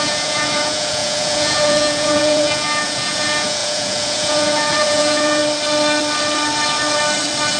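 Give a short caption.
CNC router spindle running while its bit carves wood: a steady high-pitched hiss.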